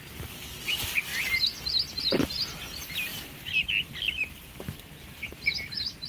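Birds chirping in quick runs of short high notes, with some lower gliding calls, about a second in and again near the end. A single knock about two and a half seconds in.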